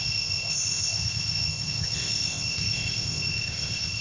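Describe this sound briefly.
Insects calling steadily, one unbroken high-pitched whine, over a low steady rumble.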